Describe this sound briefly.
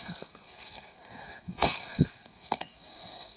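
Hand axe chopping logs and branches into firewood: sharp single strikes of the blade into the wood.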